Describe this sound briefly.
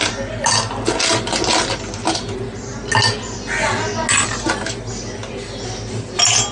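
Ice cubes dropped by hand into drinking glasses, clinking against the glass.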